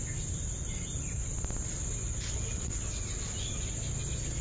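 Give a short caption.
Steady high-pitched insect drone over outdoor background noise.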